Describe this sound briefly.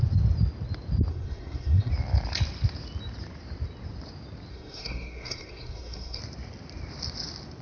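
Long-handled loppers snipping through woody blueberry canes.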